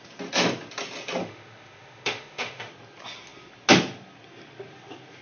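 A refrigerator's doors and a plate being handled: several soft knocks and bumps, then one sharp clunk about three and a half seconds in.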